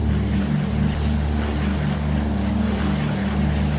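A steady engine drone with a rushing noise over it, holding an even level throughout.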